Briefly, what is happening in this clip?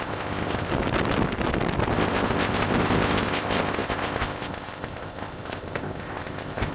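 Wind noise on a helmet-mounted camera's microphone while riding a BMW R1200RT motorcycle, with the bike's running mixed in.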